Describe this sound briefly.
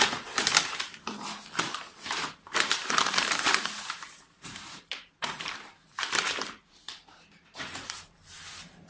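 Plastic courier mailer bag crinkling and rustling as it is handled and cut open with scissors, in stop-start bursts with short pauses between them.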